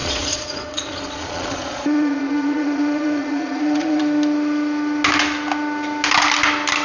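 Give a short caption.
A hydraulic press running with a steady hum while it crushes things.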